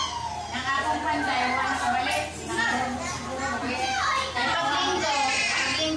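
Overlapping chatter of several people, adults and children, with high children's voices gliding up and down.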